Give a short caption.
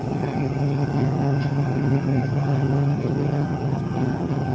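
Steady hum of a small running motor with a faint wavering whine above it.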